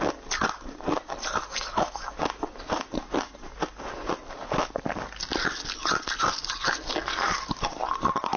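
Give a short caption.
Close-miked crunching and chewing of crisp blue swirled cookies. The bites come as a dense run of crackles and clicks, with short wetter chewing sounds in between.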